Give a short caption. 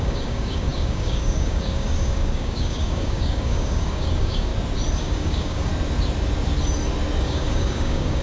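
Steady low rumbling background noise.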